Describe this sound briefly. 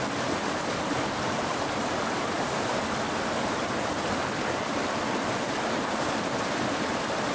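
Mountain stream rushing steadily over rocks and small cascades.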